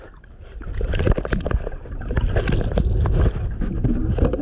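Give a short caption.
Churning seawater in the whitewater of a breaking wave as the camera tumbles and goes under, with bubbling gurgles.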